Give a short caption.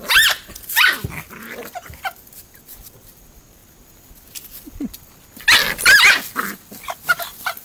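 A puppy and a rooster fighting.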